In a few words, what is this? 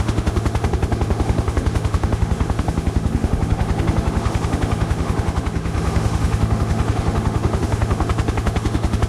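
helicopter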